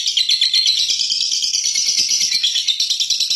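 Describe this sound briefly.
Lovebird singing its long 'ngekek' chatter: a rapid, nearly unbroken stream of high chirps, pausing only briefly a few times.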